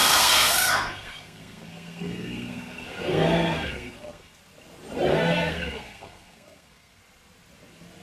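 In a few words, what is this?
car engine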